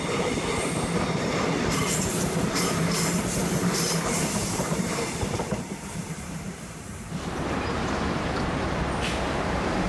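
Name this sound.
train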